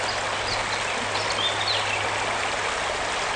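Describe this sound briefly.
Shallow river running over a gravel bed, a steady rushing hiss of flowing water.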